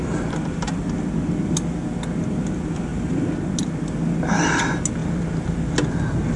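Steady low rumble and hum, over which hand tools and a socket tap and click lightly against engine-bay metal while bolts on an AC compressor are worked at. There are a few isolated clicks and a short scraping rasp about four and a half seconds in.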